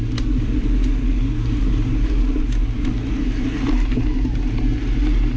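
Steady low rumble of a mountain bike riding a rough dirt road, picked up by a bike-mounted action camera: tyre and frame vibration with wind on the microphone, and a few faint clicks.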